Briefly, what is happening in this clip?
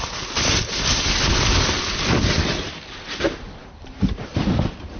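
Irregular knocks and thumps, with stretches of rustling, crackling noise in between.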